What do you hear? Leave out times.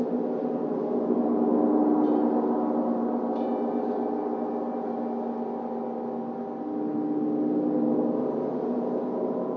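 A gong played with a mallet, building a sustained, shimmering wash of many overlapping tones with no separate strikes standing out.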